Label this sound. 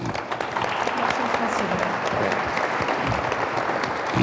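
applause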